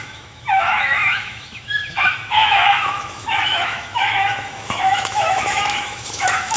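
Beagles baying in a string of long, drawn-out calls, about one a second with hardly a pause, the way hounds give voice while running a rabbit's trail.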